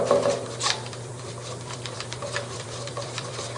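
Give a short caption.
Dry yeast and warm water being stirred in a paper cup.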